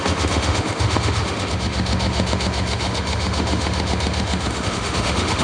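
Brother Innov-is XV8550D embroidery machine stitching out a design: a fast, even run of needle strokes over a low hum.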